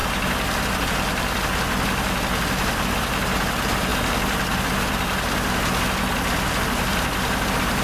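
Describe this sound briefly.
HF150T water well drilling rig running steadily while drilling: a loud, even engine sound with a strong low rumble that does not change.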